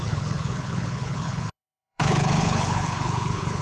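Steady motor traffic hum with road noise, cut off by a half-second gap of silence near the middle, then coming back louder and slowly fading.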